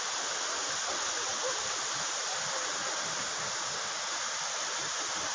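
Waterfall rushing down a rock face, a steady, unbroken hiss of falling water.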